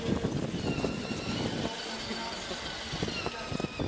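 Child's battery-powered ride-on toy car rolling over brick paving, its hard plastic wheels rumbling and knocking over the joints between the bricks.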